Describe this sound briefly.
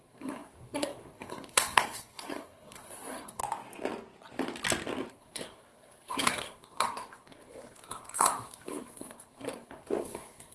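Ice being bitten and chewed up close.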